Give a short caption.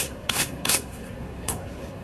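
Sandpaper rubbed by hand over the bolt holes of the printer's aluminium gantry to deburr them.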